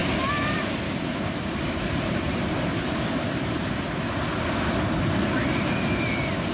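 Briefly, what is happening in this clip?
Ocean surf breaking and washing up onto a sandy beach: a steady rush of waves, with faint high calls of voices a few times over it.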